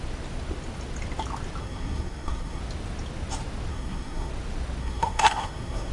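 Cleaning liquid dripping and trickling off a wire basket of small engine parts as it is lifted out of an ultrasonic cleaner's tank, with one brighter short clink near the end.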